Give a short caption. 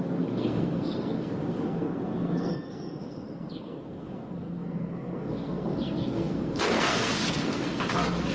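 Outdoor ambience with small birds chirping.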